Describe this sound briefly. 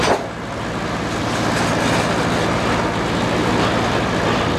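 Antique belt-driven circular sawmill running steadily.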